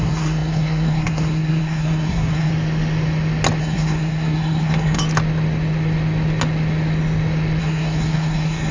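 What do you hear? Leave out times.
Hot-air rework station blowing onto a laptop logic board to heat the soldered SSD chips for removal.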